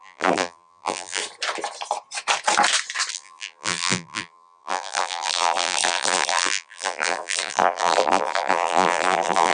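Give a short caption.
Handling and opening a cardboard trading-card hobby box: a box cutter slicing the seal, cardboard scraping and knocking as the box and its inner box are opened, with scattered sharp clicks.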